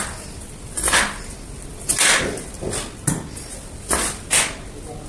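Kitchen knife cutting peeled raw potatoes into chunks on a plastic chopping board: six sharp knocks of the blade meeting the board, spaced irregularly about a second apart.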